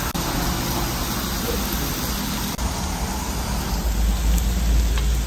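Pork belly sizzling on a round grill pan over a portable gas stove: a steady hiss, with a low rumble rising in the last couple of seconds.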